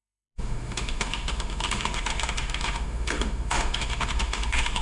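Typing on a computer keyboard: a quick, irregular run of key clicks over a faint steady low hum, starting abruptly about half a second in.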